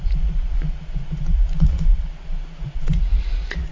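Stylus tapping and scratching on a tablet surface while words are handwritten, making a series of light, irregular clicks over a steady low hum.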